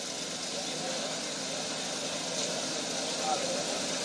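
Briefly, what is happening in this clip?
Outdoor background sound: a steady hum of the kind street traffic makes, with faint, indistinct voices.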